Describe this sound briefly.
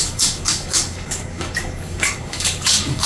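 Mouth sounds of people eating rice and mutton curry by hand: a run of irregular clicks from chewing and lip-smacking, over a low steady hum.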